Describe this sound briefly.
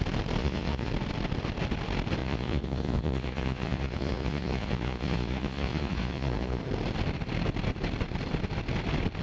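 Kawasaki Z900 motorcycle under way: its inline-four engine running steadily under a constant rush of wind on the microphone.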